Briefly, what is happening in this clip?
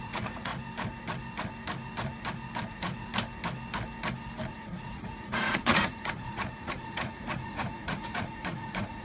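A printer running, with a steady hum under a fast, even rhythm of mechanical strokes.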